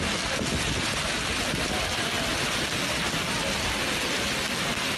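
Heavy rain mixed with hail falling on an asphalt road: a dense, steady hiss with scattered small ticks of hailstones striking.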